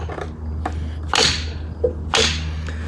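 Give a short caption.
Steel knife blade being banged down into a piece of pine wood resting on the ground.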